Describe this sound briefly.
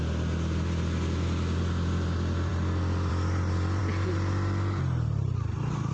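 Motorcycle engine running steadily under way, with a constant rush of wind and road noise.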